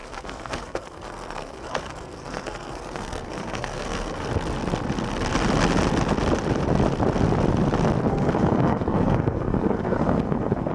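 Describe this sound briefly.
Wind rushing over the microphone of a camera on a bicycle descending a mountain pass, building steadily as the bike gathers speed.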